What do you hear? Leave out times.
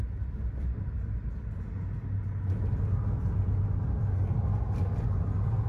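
Car interior noise while driving.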